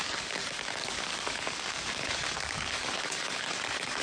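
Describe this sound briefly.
Steady rain falling on a wet paved driveway and puddles: a dense, even patter of drops.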